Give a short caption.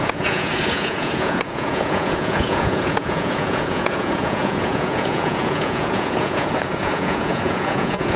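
A steady rushing noise throughout, with a few sharp taps of a kitchen knife cutting vegetables on a plastic cutting board.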